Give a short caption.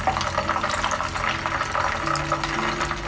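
Whole chicken frying in hot oil in a pan: the oil sizzles and crackles steadily with many small pops.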